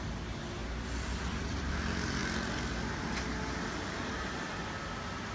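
Road traffic: a steady low rumble of cars and a lorry going by close, swelling about one and a half seconds in as a vehicle passes.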